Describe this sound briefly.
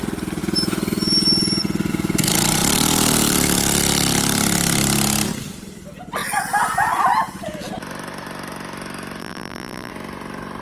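A minibike's small engine running and revving as it is ridden.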